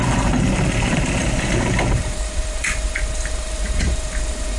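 OO-scale model train running along its track: small ticks and clicks from the wheels over the rails with a low rumble, which drops away about two seconds in, leaving a faint steady whine and a few sharp clicks over a constant low hum.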